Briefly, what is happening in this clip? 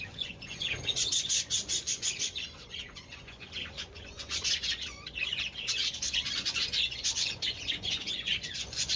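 A flock of budgerigars chattering and warbling in a dense, continuous twitter of quick chirps and squawks.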